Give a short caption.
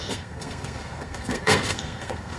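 A length of aluminum seamless gutter being pulled and handled, clattering and knocking several times.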